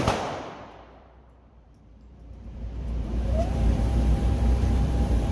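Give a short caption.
9mm Canik TP9 Elite SC pistol fired in an indoor range.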